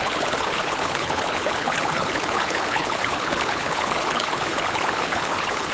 SBG, Gorg Negre - Torrent del Infern
Descenso del torrente en su llegada al Gorg Negre.
Sobremunt, Spain, 20 July